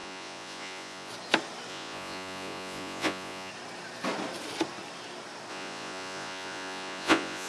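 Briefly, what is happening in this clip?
Knife chopping fresh fruit on a cutting board.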